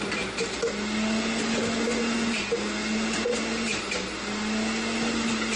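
Cheap electric juicer running as apple and ginger pieces are pushed down its feed chute: a loud, steady motor hum under a grinding noise, with several sharp clicks and knocks.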